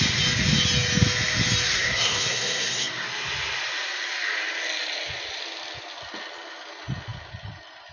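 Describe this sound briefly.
Angle grinder abrading rust off steel, a continuous harsh grinding with the motor's steady whine.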